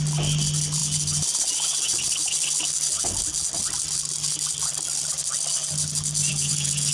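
Fast, even rustling and scratching made of many small clicks a second, over a low steady hum that drops out from under one and a half seconds in until about five and a half seconds in.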